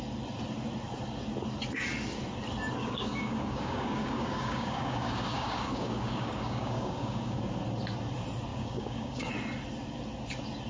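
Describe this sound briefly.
Steady low hum of an idling vehicle, heard from inside its cabin.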